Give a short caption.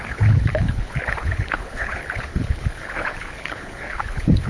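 Rain pattering on a kayak's wet plastic deck and on the lake surface: a dense, irregular patter of small ticks.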